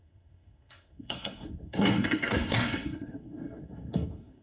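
Metal parts of a 1970 Camaro Z28 Hurst shifter clicking and clattering as they are fitted together and seated by hand during reassembly. There is a single click about a second in, then a busy run of clicks and scraping, sharpest around the middle, ending with one last click.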